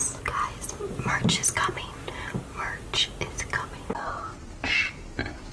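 A woman whispering quietly in short, breathy bursts.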